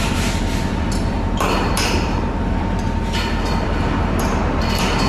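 A hammer striking a steel connecting pin in a tower crane's lattice jib, knocking the pin out so the crane can be dismantled. About ten sharp metallic blows come at uneven spacing, some in quick pairs, each with a short ring.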